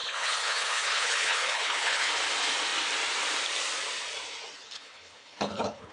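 Hot masala, potato and eggs in a pan sizzling loudly as boiled masoor dal is poured in; the sizzle swells, holds for about four seconds, then dies away. Two short knocks follow near the end.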